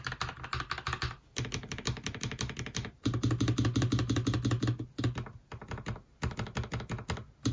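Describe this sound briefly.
Fast, continuous typing on a NuPhy Halo75 mechanical keyboard: a dense run of key clacks with a few brief pauses.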